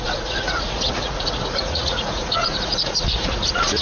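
Birds chirping and calling, with short light clicks of scissors trimming a dog's fur.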